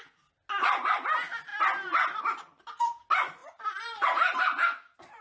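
A small dog barking in a rapid, continuous run of high-pitched barks from about half a second in until shortly before the end.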